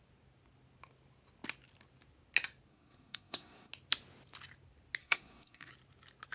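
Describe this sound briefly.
Thin plastic tub crackling and clicking as fingers squeeze and flex it to work a block of clear blue jelly slime loose.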